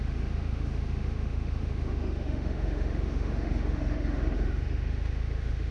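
A tractor engine running steadily with a low, even hum.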